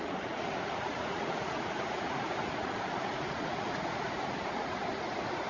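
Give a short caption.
Shallow mountain river rushing over rocks and stones: a steady, even rush of flowing water.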